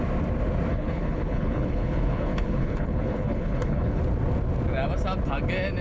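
Steady rumble of a car's engine and tyres heard from inside the cabin while driving, with a few faint clicks. Voices come in near the end.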